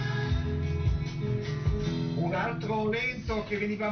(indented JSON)
{
  "title": "Ascolto il tuo cuore, città. I listen to your heart, city. Several Chapters **SCROLL DOWN FOR ALL RECORDINGS - “La flânerie après trois mois aux temps du COVID19”: Soundwalk",
  "date": "2020-06-10 19:31:00",
  "description": "“La flânerie après trois mois aux temps du COVID19”: Soundwalk\nChapter CIII of Ascolto il tuo cuore, città. I listen to your heart, city\nWednesday, June 10th 2020. Walking in the movida district of San Salvario, Turin ninety-two days after (but day thirty-eight of Phase II and day twenty-five of Phase IIB and day nineteen of Phase IIC) of emergency disposition due to the epidemic of COVID19.\nStart at 7:31 p.m., end at h. 8:47 p.m. duration of recording 38'23'', full duration 01:15:52 *\nAs binaural recording is suggested headphones listening.\nThe entire path is associated with a synchronized GPS track recorded in the (kml, gpx, kmz) files downloadable here:\nThis soundwalk follows in similar steps to exactly three months earlier, Tuesday, March 10, the first soundtrack of this series of recordings. I did the same route with a de-synchronization between the published audio and the time of the geotrack because:",
  "latitude": "45.06",
  "longitude": "7.68",
  "altitude": "246",
  "timezone": "Europe/Rome"
}